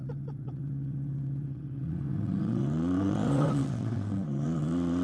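Turbocharged 4.6-litre two-valve V8 of a 1999 Ford Mustang GT accelerating hard, heard from inside the cabin. The engine pulls steadily, then revs climb through a gear, fall at a shift about three and a half seconds in, and climb again. A faint high whine rises along with the revs.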